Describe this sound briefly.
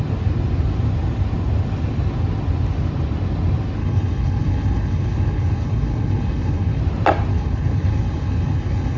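A steady low background hum, with a few sharp clicks and knocks from sealed lead-acid scooter batteries being handled and lifted out of their plastic tray.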